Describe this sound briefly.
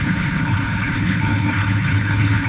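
Yanmar 370 hp V8 diesel of a motorboat running at speed, a steady engine drone over water rushing past the hull.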